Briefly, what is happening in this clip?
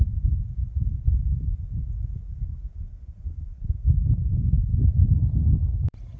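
A husky-type dog wading in a shallow lake, water sloshing and trickling around its legs.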